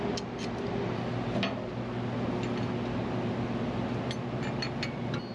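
Steady mechanical hum, with a few light metallic clicks scattered through as a screw-type caliper piston tool is worked to wind a rear brake caliper piston back in.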